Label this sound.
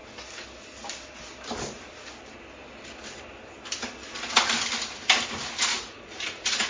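kitchen utensils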